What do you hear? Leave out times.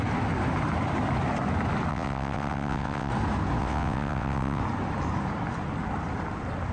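City street noise dominated by a motor vehicle passing.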